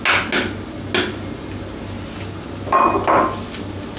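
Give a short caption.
Kitchen crockery being handled on a stone countertop.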